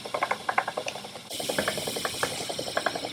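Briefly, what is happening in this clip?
Wooden treadle spinning wheel running as it is treadled, its drive wheel and flyer turning with a fast, steady run of small clicks and a light whir.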